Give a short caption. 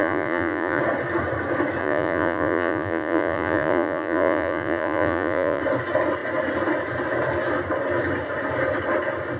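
Wheels of a carrilana gravity-racing cart rolling fast down asphalt, a steady loud rumble with rushing air, heard through a TV's speaker.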